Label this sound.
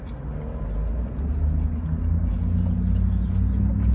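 vehicle engine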